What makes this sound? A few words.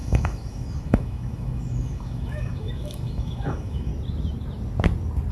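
bird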